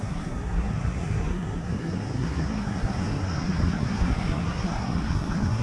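Strong wind buffeting the microphone with a heavy, gusty low rumble, over the steady rush of rough surf breaking on a pebble beach.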